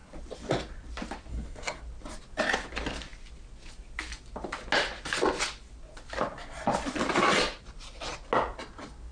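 A cardboard camera box being opened by hand: a paper tab pulled free, flaps lifted and cardboard rustling, with scattered light taps and scrapes. A brief voice sound comes near the end.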